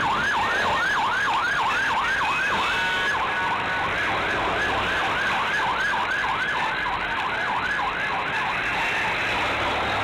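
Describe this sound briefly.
Emergency vehicle siren on a fast yelp.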